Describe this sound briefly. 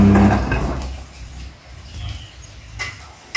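Midea front-loading washing machine in its wash cycle: the drum motor runs with a steady hum while the laundry tumbles, with small knocks and clicks.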